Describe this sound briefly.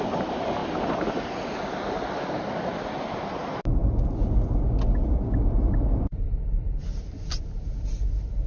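Steady rush of highway traffic driving past.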